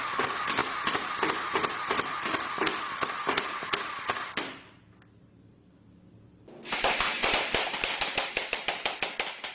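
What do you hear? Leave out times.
Crosman Pulse M70 fully automatic airsoft gun firing plastic BBs in three long bursts of rapid, evenly spaced clicks.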